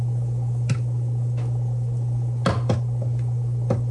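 A few light knocks and clicks of things being handled in a kitchen, the loudest about two and a half seconds in, over a steady low hum.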